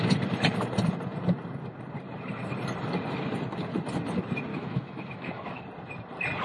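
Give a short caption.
Wooden roller coaster train running over its wooden track, a continuous rattling rumble of wheels and cars heard from a seat on board.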